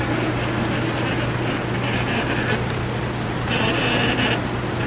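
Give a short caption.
Model freight train running on layout track.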